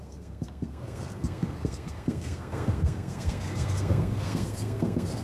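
Marker pen writing on a whiteboard: a run of short scratchy strokes and light taps as words are written out, getting busier about halfway through.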